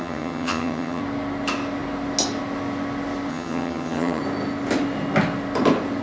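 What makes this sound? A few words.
laser machine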